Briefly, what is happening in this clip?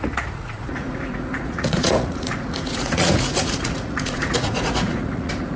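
Kitchen knife sawing through a slice of toast on a cutting board.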